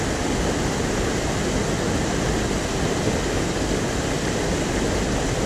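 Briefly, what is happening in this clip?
Small mountain torrent rushing over rocks and little cascades: a steady, even rush of water.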